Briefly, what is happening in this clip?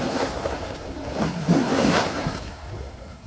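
Water sloshing and splashing around legs wading through knee-deep river water.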